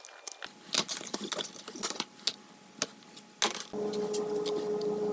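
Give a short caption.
Leather hand tools working a holster on a granite slab, making scattered sharp clicks and taps.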